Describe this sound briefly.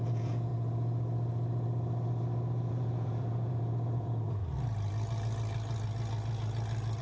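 Demolition-derby Chevy truck's LS1 V8 idling steadily through open exhaust stacks, heard loud from inside the stripped cab.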